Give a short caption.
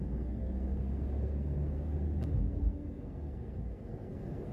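Steady low rumble of a car driving along a city street: engine and tyre noise, with a few brief louder bumps.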